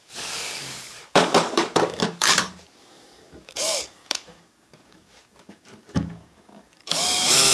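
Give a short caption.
Cordless drill-driver running in about five short bursts, each spinning up with a brief rising whine, as holes are countersunk and screws driven into OSB panels. Short knocks and clicks of handling fall between the runs.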